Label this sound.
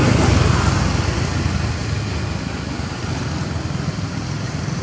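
engine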